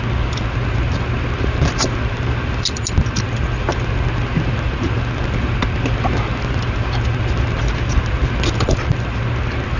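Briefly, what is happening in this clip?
Small metal carburetor parts clicking and tapping together as the Fiat 850's carburetor is reassembled by hand and worked with a screwdriver.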